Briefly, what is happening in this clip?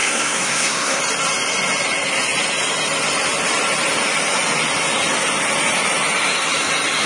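Old bandsaw blade cutting through a big dry log, a steady, even hiss of the saw in the wood with no let-up.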